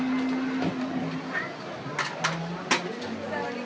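Voices of people talking, with three sharp clicks a little past halfway through.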